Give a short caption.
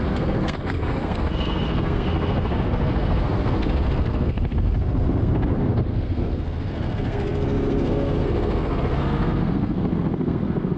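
Helicopter rotor and engine noise, loud and steady, heard from aboard the open-sided cabin.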